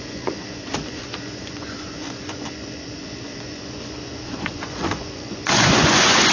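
A person jumping into an above-ground swimming pool: a sudden loud splash about five and a half seconds in, followed by churning water. Before it, only a few faint taps over a steady low hum.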